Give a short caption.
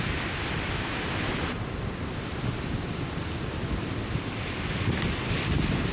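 Wind blowing on the camcorder microphone, mixed with the steady wash of ocean surf.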